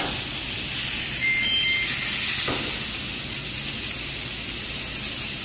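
Food sizzling in a hot frying pan, a steady high-pitched hiss, with a couple of light knocks from dishes or utensils.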